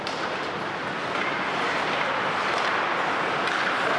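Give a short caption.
Ice hockey game in an indoor rink.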